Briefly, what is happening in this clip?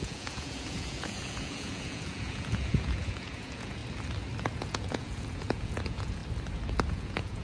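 Steady rain outdoors, with scattered ticks of drops and a low wind rumble on the microphone.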